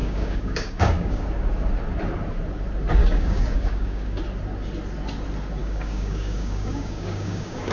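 Steady low hum inside a stopped airport terminal train carriage as passengers get off, with sharp knocks about a second and a half and three seconds in. The hum changes to a different, pulsing low hum about seven and a half seconds in.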